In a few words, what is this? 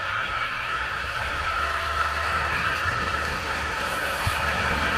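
model locomotive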